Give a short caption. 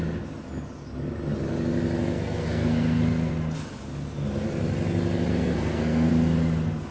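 Peterbilt 379's Caterpillar 3406E diesel pulling away and working up through the gears of its 18-speed transmission, heard inside the cab. Engine pitch and a high turbo whistle climb with each gear.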